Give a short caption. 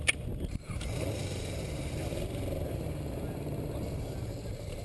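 A racing kart's engine running.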